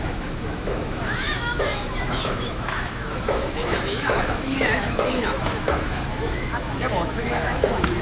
文心第一黃昏市場, Nantun Dist., Taichung City - walking in the Evening Market
walking in the Evening market, Traffic sound
Nantun District, Taichung City, Taiwan